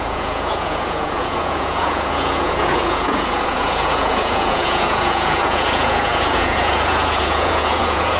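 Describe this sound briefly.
Town-centre street ambience.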